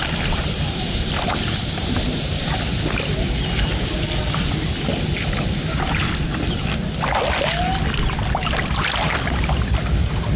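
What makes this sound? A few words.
water splashing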